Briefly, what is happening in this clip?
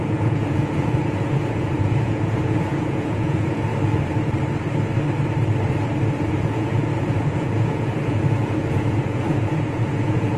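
Laminar-flow clean bench blower running steadily: an even rush of air with a low hum and several steady tones.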